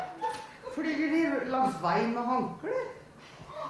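A person's voice making a series of short calls that rise and fall in pitch, with no clear words.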